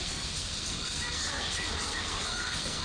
夢幻公園, Zhongli Dist., Taoyuan City - in the park
in the park, Children, Cicada cry, traffic sound, Binaural recordings, Sony PCM D100+ Soundman OKM II